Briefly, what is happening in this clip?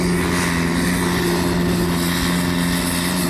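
Landini 9880 pulling tractor's engine running at high, steady revs under full load as it drags the weight-transfer sled.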